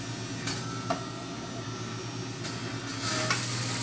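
Electric juicer running with a steady motor hum while shredding pineapple chunks pushed down its feed tube, with a couple of short knocks early on; the grinding gets louder about three seconds in.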